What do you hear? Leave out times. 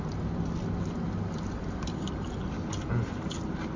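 Close-up chewing and mouth smacking on a burrito bowl of lettuce and meat, with many small crisp clicks, over a steady low hum from the idling car and its air conditioning.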